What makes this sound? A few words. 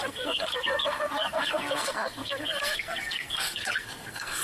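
chickens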